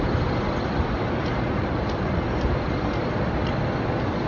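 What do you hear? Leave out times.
Twin-engine Airbus A320-family airliner at takeoff power during its takeoff roll.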